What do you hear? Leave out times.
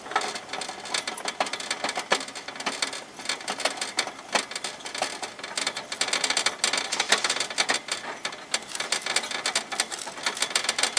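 Hamster gnawing on and climbing the metal wire bars of its cage.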